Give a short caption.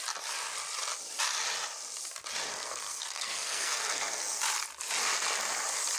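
Dry red beans rattling and shifting as hands stir them in a plastic basin, working an insecticide powder through the seed.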